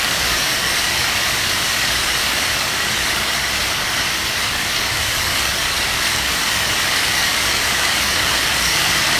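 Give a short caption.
Heavy rain falling steadily, an even hiss with no breaks or thunderclaps.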